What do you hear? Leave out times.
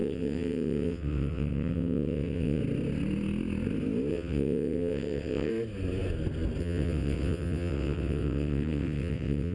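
Enduro motorcycle engine heard on board while riding a dirt trail, revving up and down again and again as the throttle is opened and closed.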